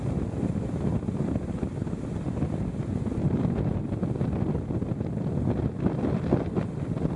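Strong storm wind buffeting the microphone, heard as a steady low rumble.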